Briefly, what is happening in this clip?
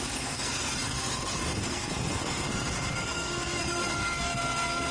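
Home-built bandsaw mill running steadily, a continuous loud machine noise, while a teak plank is fed along its table.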